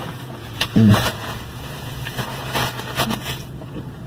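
A man chewing a mouthful of bacon cheeseburger, mostly quietly, with a short closed-mouth 'mm' of approval about a second in. A single sharp click comes just before it, and faint small mouth or wrapper noises follow.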